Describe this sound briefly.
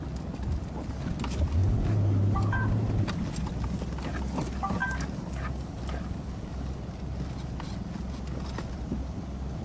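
A 5-ton truck's diesel engine running low and steady as the truck is manoeuvred round.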